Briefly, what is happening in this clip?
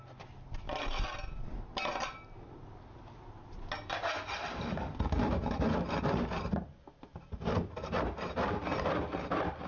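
Long-handled floor scraper scraping caked cat waste and debris off a bare floor, in long runs of strokes with brief pauses between them.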